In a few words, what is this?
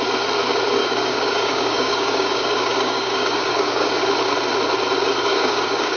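coffee grinder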